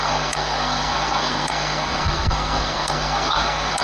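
Four faint, sharp computer mouse clicks, spaced about a second apart, over a low steady hum.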